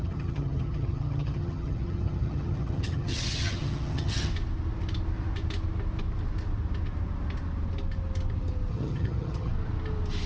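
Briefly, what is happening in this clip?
Volvo B9TL double-decker bus driving, its engine droning steadily inside the cabin.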